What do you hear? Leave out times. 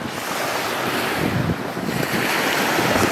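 Small waves washing up onto a sandy beach.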